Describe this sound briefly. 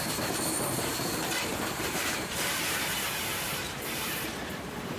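Steam whistle of Canadian Pacific #2816, a 4-6-4 Hudson steam locomotive: a short toot.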